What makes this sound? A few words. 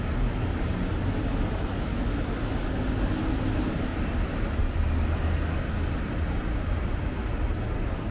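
airport ambience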